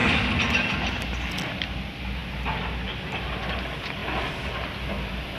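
Railway noise at a station: a steady low rumble from trains, with a loud burst of noise about a quarter of half a second in and a few sharp metallic clicks over the next couple of seconds.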